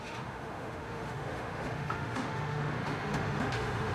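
A few light metallic clicks and taps of a screwdriver working against the torque converter, prying it back off the flywheel. Under them is a low steady hum that grows louder from about one and a half seconds in.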